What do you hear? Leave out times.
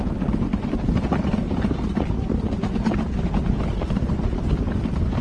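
Footsteps of a walker on a dirt-and-gravel forest trail over a steady low rumble of wind and handling on the microphone.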